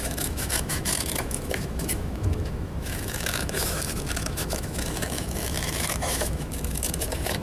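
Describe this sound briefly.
Scissors cutting through a folded sheet of paper along a drawn bat-wing outline.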